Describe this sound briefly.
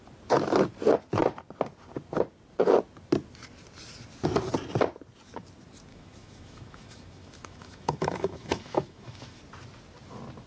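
Makeup products and plastic organizer trays being handled and set into a drawer.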